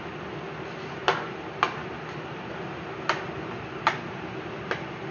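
Metal ladle knocking against a frying pan while a stew is stirred: about six sharp, irregularly spaced clicks over a steady low hum.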